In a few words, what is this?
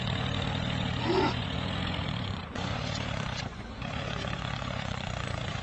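model tractor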